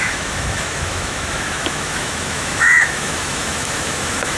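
A crow cawing: a short call at the start and a louder one about three seconds in, over a steady low hiss, with a brief tick near the end.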